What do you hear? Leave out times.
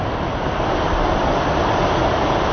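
Strong wind buffeting the microphone, a rumbling gusty noise, over the steady wash of ocean surf.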